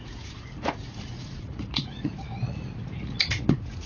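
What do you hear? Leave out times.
Crinkling and rustling of a plastic piping bag being handled and squeezed.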